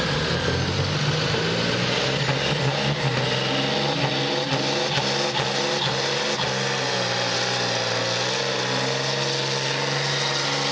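Scania pulling truck's diesel engine running hard under full load while dragging a weight-transfer sled, a loud, steady drone.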